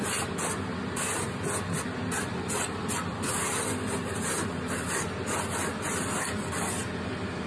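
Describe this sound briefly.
A hand sweeping and brushing wood chips across a CNC-routed wooden board, a quick irregular run of scraping swishes, over a steady low hum.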